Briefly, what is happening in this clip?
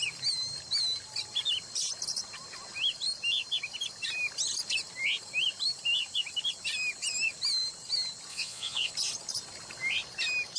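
Forest soundscape: many small birds chirping in quick, overlapping calls throughout, over a steady high hiss and running water.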